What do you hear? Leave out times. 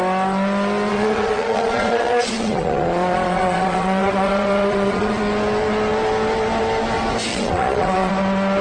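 Opel Speedster's four-cylinder engine pulling hard on track, its note slowly climbing in each gear.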